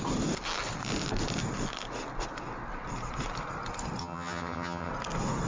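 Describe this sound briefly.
Thin plastic takeout bag rustling and crinkling as it is handled and carried, with scraping and clicking handling noise.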